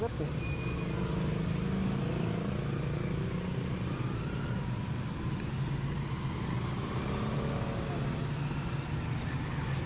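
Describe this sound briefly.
Steady road traffic noise: a constant low rumble of vehicles on the street.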